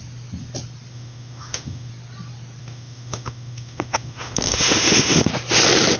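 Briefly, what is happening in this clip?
Handling noise: scattered faint clicks.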